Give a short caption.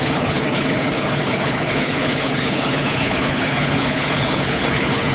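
Three-dimensional swing mixer running, its stainless-steel barrel swinging and tumbling, with a steady mechanical hum from its drive.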